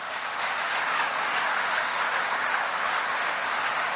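Audience applauding steadily, fairly quiet.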